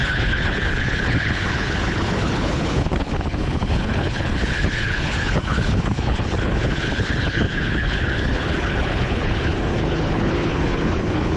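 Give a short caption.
A 390cc four-stroke SR4 racing kart engine running hard, its pitch rising and falling with the throttle through the lap. The tyres squeal briefly several times through the corners.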